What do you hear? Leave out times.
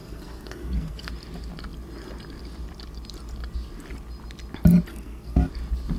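Close-miked chewing of macaroni and cheese.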